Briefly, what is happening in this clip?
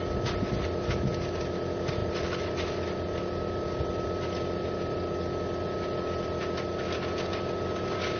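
Steady mechanical hum with a constant high whine, with scattered crinkles and rustles of masking paper and tape being handled as it is laid over a pickup tailgate.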